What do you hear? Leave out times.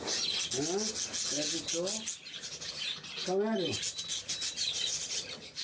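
A flock of pet budgerigars chattering and warbling, a dense scratchy twitter that never stops.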